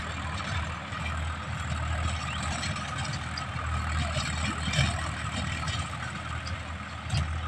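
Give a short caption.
TAFE tractor's diesel engine idling steadily.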